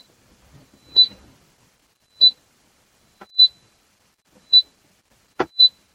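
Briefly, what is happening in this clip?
Brother PE800 embroidery machine's operation panel beeping to acknowledge key presses.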